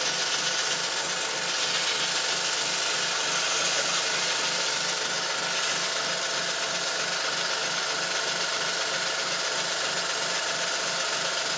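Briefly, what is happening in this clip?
Small airbrush compressor running loudly and steadily, driving a single-cylinder Stuart No. 4 replica model steam engine on compressed air, whose rapid, even mechanical beat runs underneath. The engine is running smoothly, with no binding.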